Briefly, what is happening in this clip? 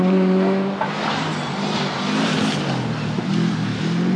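Rally car engine at full throttle.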